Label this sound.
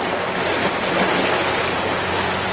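ocean waves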